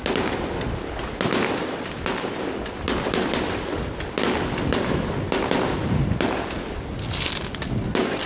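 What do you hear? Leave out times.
New Year fireworks going off in quick succession.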